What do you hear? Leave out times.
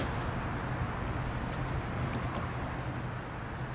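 Loram rail grinder working along the track: a steady low diesel drone under an even grinding hiss.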